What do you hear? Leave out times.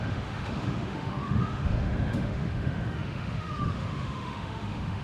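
Low rumble of thunder and rain of a thunderstorm.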